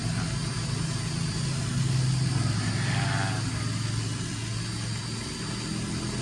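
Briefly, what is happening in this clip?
Steady low engine hum, like an engine idling.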